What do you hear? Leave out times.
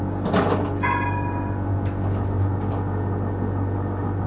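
Tram standing with a steady electrical hum.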